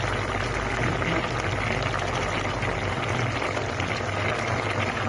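Coconut-milk stew bubbling steadily in an uncovered aluminium pot, its sauce nearly cooked down, with a low steady hum underneath.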